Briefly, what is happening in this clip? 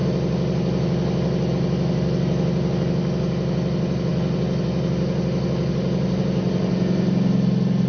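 Peterbilt 379's Caterpillar diesel engine running steadily as the truck drives.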